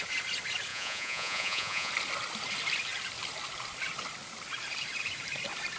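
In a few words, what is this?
sea water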